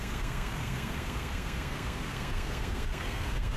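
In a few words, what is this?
wind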